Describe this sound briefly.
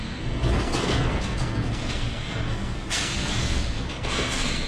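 Sawmill log infeed line running loudly: the sharp-chain conveyor and press rolls carrying a log, a dense steady machine rumble.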